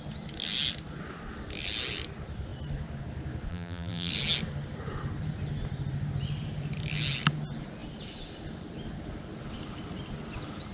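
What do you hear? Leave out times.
Spinning reel's drag buzzing as line is pulled off the spool in five short pulls, each a brief rasping zip.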